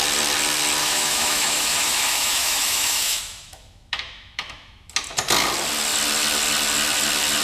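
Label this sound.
electric ratchet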